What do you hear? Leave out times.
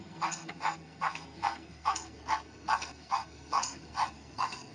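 Sound-decoder steam chuffing from an O gauge model pannier tank locomotive.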